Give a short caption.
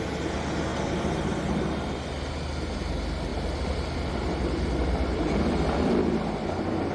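Helicopter flying overhead.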